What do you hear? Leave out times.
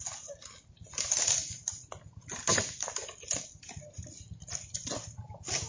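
Dry rubber-tree branches cracking, snapping and rustling through dry leaf litter as they are pulled and broken by hand, with footsteps crunching on the leaves.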